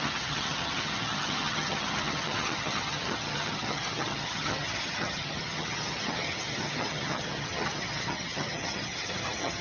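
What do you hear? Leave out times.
Steam locomotive No. 63601, an ex-Great Central O4 class 2-8-0, passing at close range with its steam hissing steadily and the train rumbling on the rails.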